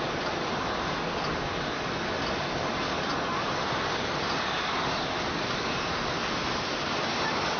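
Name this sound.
jet engine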